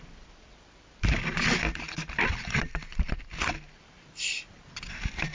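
Handling noise from a camera being picked up and moved close to the microphone: a burst of knocks, bumps and rubbing beginning about half a second in, then a short hiss and a few sharp clicks near the end.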